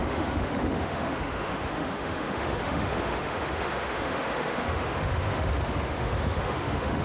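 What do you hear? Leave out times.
Heavy rain pouring onto grass and pattering on a nylon camping tarp overhead, with water running off the tarp's edge. Thunder rumbles low underneath.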